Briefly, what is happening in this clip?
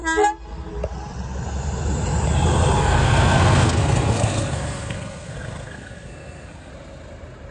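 Pair of Class 20 diesel locomotives running light.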